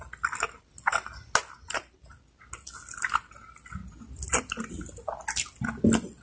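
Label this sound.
chewing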